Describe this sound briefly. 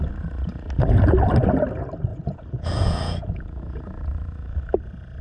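A scuba diver breathing underwater through a regulator: a low rumble of exhaled bubbles.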